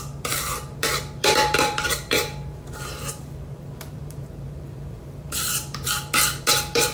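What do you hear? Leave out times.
A spoon clinking and scraping against a bowl as whipped cream mixture is scooped out and dropped onto the ladyfingers, in three bouts of quick clicks and scrapes with short pauses between.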